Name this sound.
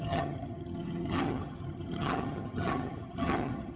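motorcycle engine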